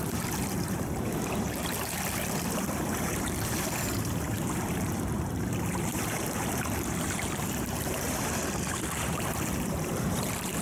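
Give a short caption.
Wind and water lapping, over the distant rolling rumble of a freight train of covered hopper cars crossing a steel truss bridge.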